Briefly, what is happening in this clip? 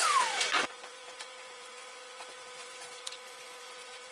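A handheld electric power tool working the surface of an old oak beam.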